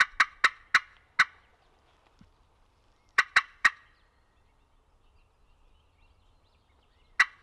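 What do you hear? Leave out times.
Hen turkey calling worked on a friction pot call with a striker.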